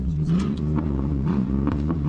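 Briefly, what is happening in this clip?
Chevy pickup's engine running under load, its revs rising and falling repeatedly as the truck pushes along a wooded trail. Sharp cracks and knocks sound through it, brush and branches breaking against the truck as it clears the trail.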